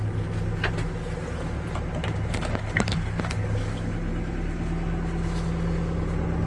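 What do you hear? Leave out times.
Komatsu WB-150AWS backhoe's diesel engine running steadily.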